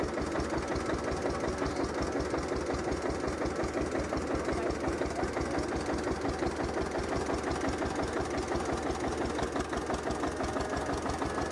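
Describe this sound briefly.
Vintage tractor engine idling steadily with an even, rapid beat.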